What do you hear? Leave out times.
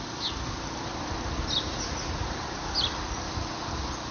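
Small birds chirping, short high calls repeated all through, over a steady low hum.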